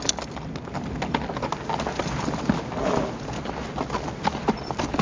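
A horse walking, its hooves clopping unevenly on the ground, with many small knocks and clicks.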